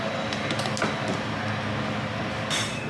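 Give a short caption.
Light clicks, taps and rustling as a cotton mesh cloth is pulled over a glass jar and tucked down by hand.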